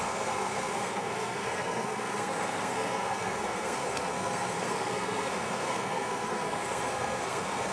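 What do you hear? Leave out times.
Steady rushing hiss of fire from a hand-held gas torch played on a pile of potassium perchlorate and aluminium flash composition, starting abruptly and holding even with no bang. The pile burns with sparks instead of exploding.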